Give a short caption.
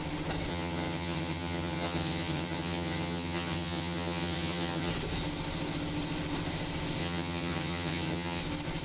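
Diesel railcar running steadily, heard from inside the car: an even engine hum over the rolling noise of the train, unchanging throughout.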